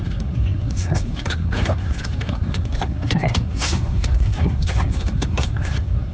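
Small photocards tapping and clicking as they are picked up, stacked and set down on a tabletop, a scatter of light, irregular ticks over a faint steady low hum.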